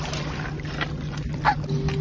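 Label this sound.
water splash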